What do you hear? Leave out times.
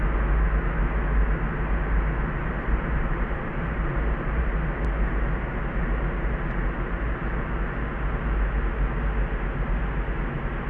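Layered soft noise for sleep.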